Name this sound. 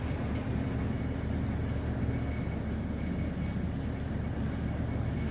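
boat engine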